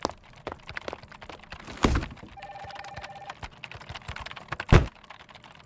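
Office adding-machine keys clicking faintly and irregularly, with two louder clunks about two seconds in and near the end, and a brief faint tone in the middle.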